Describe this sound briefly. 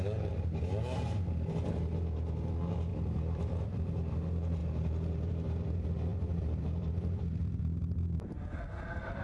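Renault Clio R3 rally car's 2.0-litre four-cylinder engine running at a steady idle with rattling and clicking over the hum.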